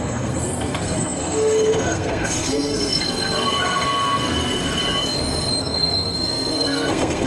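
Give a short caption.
A 1949 type N two-axle tram running, heard from inside the cab: a steady rumble and rattle of the wheels on the rails.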